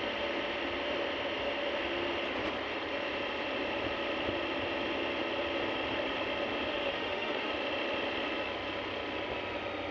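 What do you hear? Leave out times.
Motorcycle running steadily at cruising speed, its engine and drivetrain giving a constant mechanical whine.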